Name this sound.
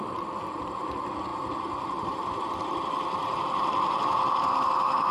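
model train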